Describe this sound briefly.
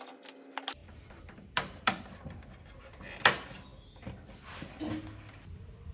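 Sharp clicks and knocks of a sheet-metal computer case and its plastic front panel being handled and fitted together.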